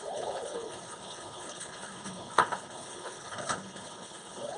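Thick curry simmering in an aluminium kadai with a low, steady sizzle, and a couple of sharp clinks of a steel spoon against the pan. A small child squeals twice, once near the start and again at the end.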